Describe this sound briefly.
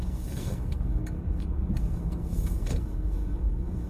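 A car driving along, with steady low engine and road rumble and a faint hum that fades in and out. Scattered small ticks run through it.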